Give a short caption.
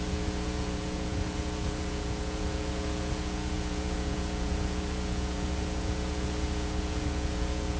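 Steady electrical hum with even hiss, a faint drone of several fixed tones that does not change.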